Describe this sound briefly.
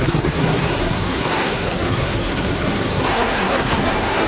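A very loud, steady roar of distorted noise with no clear tone or rhythm, like wind or surf blasting a microphone.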